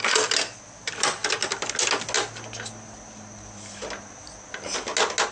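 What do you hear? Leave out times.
Hard plastic clicking and clacking from a Bruder toy garbage truck's rear bin lifter and tailgate being worked by hand, with a small plastic bin knocking against it. The clicks come in irregular clusters.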